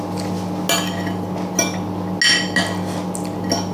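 Metal spoon and fork clinking and scraping against a plate while eating, a handful of short sharp clinks with the loudest about two and a half seconds in, over a faint steady hum.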